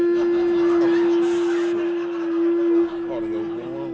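A man's voice holding one long, steady, nasal note through a stage microphone, a drawn-out vocal noise standing in for a stunned reaction in a stand-up bit.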